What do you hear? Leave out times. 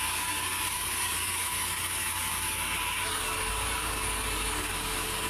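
Vertical band sawmill running without a cut, a loud, steady machine drone with a thin whine.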